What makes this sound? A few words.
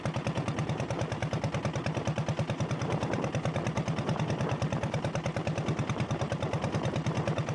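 boat engine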